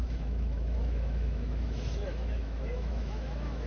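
A steady low rumble with faint voices talking in the background.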